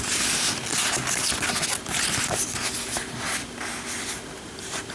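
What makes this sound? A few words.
paper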